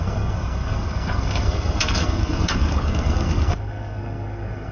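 Motorcycle engine running, with two sharp clicks a little under a second apart midway. Near the end the sound drops abruptly to a quieter steady low hum.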